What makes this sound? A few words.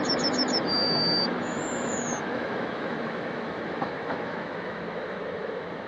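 electric train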